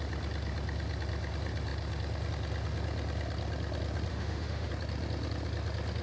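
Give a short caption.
Jabiru 5100 air-cooled flat-eight aircraft engine idling steadily, turning its propeller.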